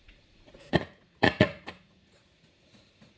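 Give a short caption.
Sharp knocks and clicks from handling guitar gear while switching over to the Yamaha JX35 amp.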